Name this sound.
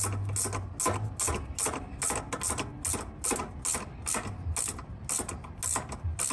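ratchet wrench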